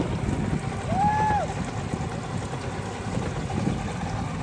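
Pontoon boat on the water: a steady low rumble of its motor, mixed with wind on the microphone. About a second in there is one short tone that rises, holds and falls.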